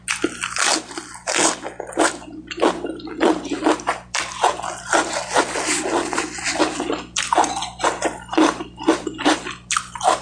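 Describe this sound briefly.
A person chewing and crunching mouthfuls of raw lettuce leaves and fried rice, close to the microphone, with many sharp, irregular crunches.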